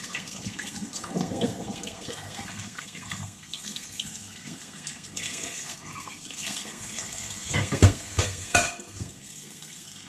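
Kitchen tap running in a steady stream into a stainless steel sink as a glass is rinsed under it. A few sharp knocks of dishes being handled come close together about eight seconds in.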